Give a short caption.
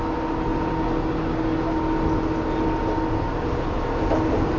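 Tobu 10000 series electric train running, heard from on board.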